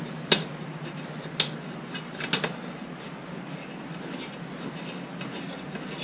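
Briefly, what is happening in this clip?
Irregular metallic clicks and clinks of a steel plow mount, U-bolts and nuts being knocked and fitted by hand against the ATV frame and skid plate.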